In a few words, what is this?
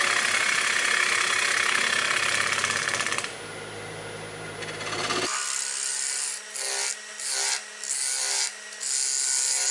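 wood lathe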